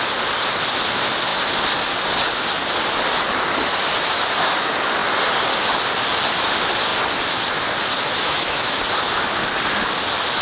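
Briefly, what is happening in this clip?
Airflow rushing over the onboard camera of a radio-controlled glider in flight: a loud, steady wind rush, with a faint high whistle that comes and goes.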